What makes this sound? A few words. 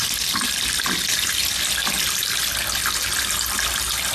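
pouring water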